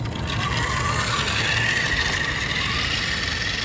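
Electric RC car's motor and gears whining as it drives off over asphalt, the whine rising in pitch over the first two seconds and then holding steady, with the rumble of the tyres on the pavement beneath.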